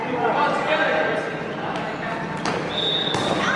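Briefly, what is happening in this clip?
Dodgeball play in a large, echoing sports hall: players' voices calling through the rally, with a few sharp smacks of thrown dodgeballs and several short high squeaks.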